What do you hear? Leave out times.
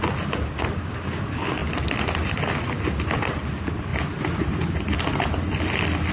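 Plastic parcel wrapping crinkling and crackling as it is pulled and torn open by hand.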